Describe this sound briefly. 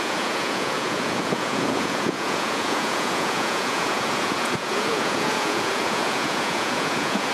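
Steady rush of ocean surf breaking on the rocky shore, mixed with wind buffeting the microphone.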